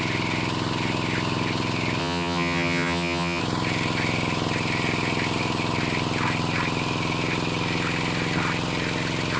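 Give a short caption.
Zubr 12 hp walk-behind tractor's single-cylinder diesel engine running steadily under load as it pulls its trailer and driver up a slope.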